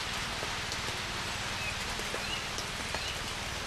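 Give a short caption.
Light rain falling steadily in woodland, with scattered sharp drop ticks over a low rumble.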